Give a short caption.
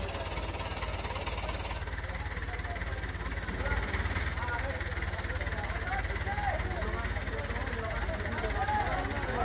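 Crowd of people talking and calling out over a steady low hum.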